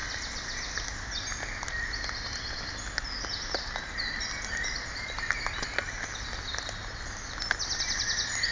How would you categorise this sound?
Soundscapes > Nature